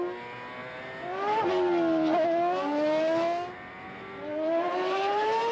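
Mercedes Formula One car's 2.4-litre V8 engine at high revs, its pitch climbing and dropping sharply twice as it shifts up through the gears while the car passes at speed.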